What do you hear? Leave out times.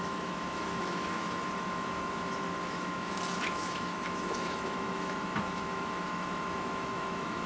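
Pressure washer running with a steady hum.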